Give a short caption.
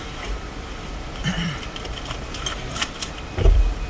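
Scattered small clicks inside a parked light aircraft's cockpit over a low rumble.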